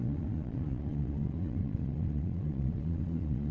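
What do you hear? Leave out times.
Steady low rumble of a jet airliner's engines and rushing air, heard inside the passenger cabin during the descent to land.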